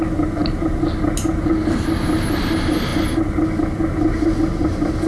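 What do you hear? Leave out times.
Colchester lathe running with a steady low hum that pulses evenly while a carbide tool faces a 4WD suspension riser block.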